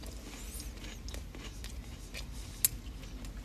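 A person quietly chewing a bite of soft cookie, with a few faint mouth clicks, over the low steady rumble of a car's cabin.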